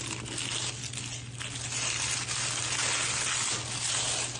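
Packaging being unwrapped by hand, crinkling and rustling continuously, with one sharper crackle about three and a half seconds in.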